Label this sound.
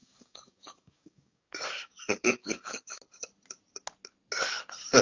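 laughter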